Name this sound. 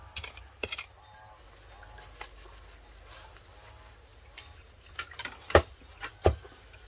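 chopping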